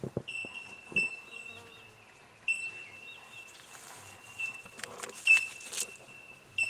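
Insect buzzing in a high, steady tone that breaks off and starts again every second or two, with a few sharp scratchy sounds.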